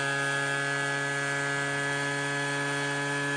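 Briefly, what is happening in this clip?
Gas backpack leaf blower engine running steadily at high speed together with four shop vacuum motors, pulling air through the drum and the 4-inch corrugated hose.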